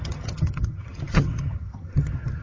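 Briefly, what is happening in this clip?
Irregular knocks and thumps on a boat deck as a landed fish in a landing net is handled.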